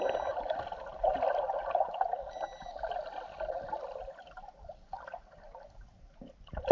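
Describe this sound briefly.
Muffled underwater sound picked up by a camera in a waterproof housing.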